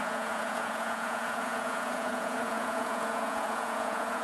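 Hand-held immersion (stick) blender running steadily at a constant pitch, whirring as it churns liquid soap batter, blending lye solution and chestnut paste into the oils to bring cold-process soap to emulsion.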